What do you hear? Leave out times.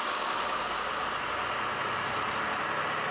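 Semi-truck's diesel engine pulling away from a stop, heard from inside the cab as a steady hum over road and cab noise.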